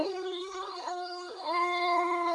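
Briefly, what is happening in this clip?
Wolves howling in chorus: several long, overlapping howls at different pitches, some sliding down at their ends.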